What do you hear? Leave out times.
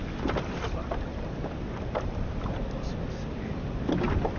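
Wind buffeting the microphone and water lapping on a kayak at sea, with scattered light knocks and clicks.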